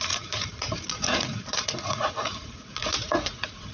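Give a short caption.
Egg-and-leek omelet rolls frying in oil in a nonstick pan.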